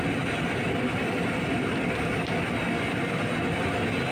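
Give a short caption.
A large pot of dal boiling hard over a strong flame, making a steady, even rushing noise without pauses.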